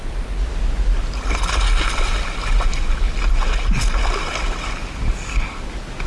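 A large hooked fish thrashing and splashing at the surface beside the boat, right at the landing net: a run of splashes lasting a few seconds, heaviest in the middle, then dying away.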